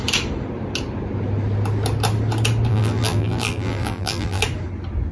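Bahama 52-inch ceiling fan running, its motor humming low and steady while light, irregular clicks and ticks sound throughout; the hum fades out about four and a half seconds in.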